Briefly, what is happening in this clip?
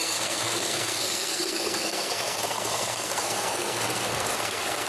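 Model train running on a layout: a steady rolling noise from the wheels on the track with a small electric motor humming on and off. The sound changes abruptly a few times.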